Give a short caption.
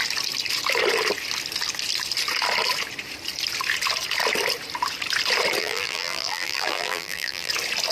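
Leafy greens being washed by hand in a metal pot of water.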